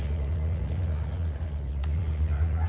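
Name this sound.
rooster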